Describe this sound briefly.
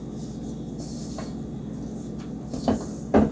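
Utensil stirring stiff cookie dough in a stainless steel mixing bowl.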